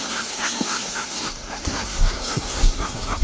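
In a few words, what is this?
dog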